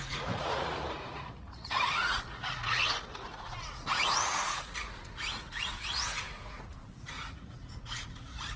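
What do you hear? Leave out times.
Electric RC car motor whining up in several short throttle bursts, each a steep rising whine over tyre noise, with a steady low rumble underneath.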